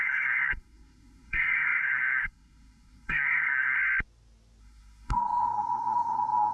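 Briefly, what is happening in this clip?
Emergency Alert System tones: three short bursts of screeching data tone.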